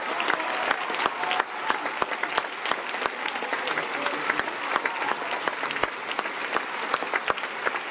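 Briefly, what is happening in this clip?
Theatre audience applauding steadily through curtain calls, a dense mass of clapping at an even level, with some voices in the crowd mixed in.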